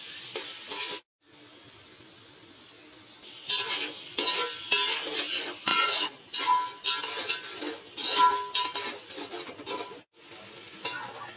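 Beef sizzling in a metal pot while a metal fork and spatula stir it, scraping and clinking against the pot in quick irregular strokes, with water poured in; the sound breaks off abruptly a few times.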